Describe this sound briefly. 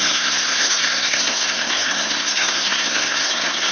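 A stream of water gushing onto green leafy vegetables in a woven bamboo basket as they are rubbed and rinsed by hand.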